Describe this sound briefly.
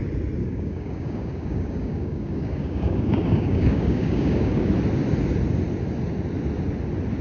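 Ocean waves breaking and washing up the beach, the surf swelling and falling back several times.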